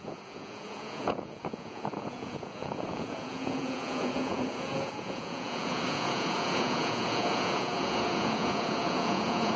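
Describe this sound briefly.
Heavy rain with electric trains rushing through a station at speed: a steady, loud rush of rain and passing train noise.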